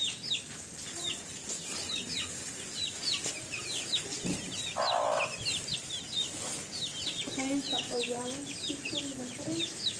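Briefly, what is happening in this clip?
A brood of young chicks peeping continuously.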